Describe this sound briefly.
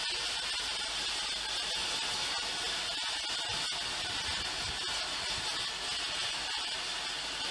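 LMS Jubilee class 4-6-0 steam locomotive 45596 Bahamas letting steam from its open cylinder drain cocks: a loud, steady hiss.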